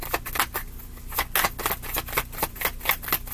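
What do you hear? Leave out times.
A deck of tarot cards being shuffled by hand.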